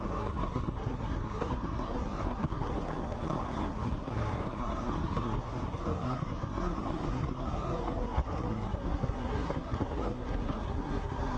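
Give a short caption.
Motorcycle engine running under way, its pitch rising and falling with the revs, under heavy wind rush on the onboard microphone.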